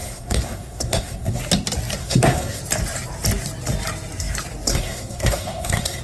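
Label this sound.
water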